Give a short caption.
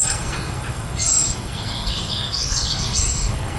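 Birds calling throughout in many short, high, repeated notes with bursts of chatter, including a female brown-headed cowbird calling from its perch.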